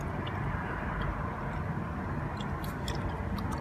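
Steady low background noise with a few faint, short clicks and rustles.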